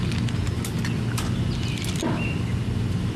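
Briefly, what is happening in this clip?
Birds chirping at intervals over a steady low background hum.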